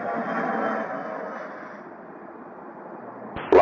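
Jet engine noise from a regional jet rolling past on the runway, fading steadily over about three seconds. A tower radio transmission cuts in loudly near the end.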